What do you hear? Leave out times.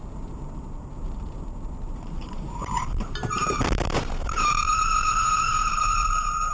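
Car driving on a highway, heard from the dashcam inside it, with a steady low road rumble.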